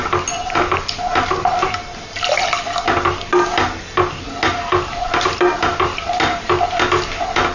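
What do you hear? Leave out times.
A milk and rice-flour mix is poured into a pressure pan of cooked bottle gourd.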